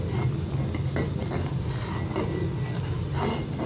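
A metal spoon stirs a pot of thick rice kheer (milk and rice pudding) and scrapes the pot at irregular intervals, with one sharper clink about a second in. The scraping along the bottom keeps the pudding from sticking. A steady low hum runs underneath.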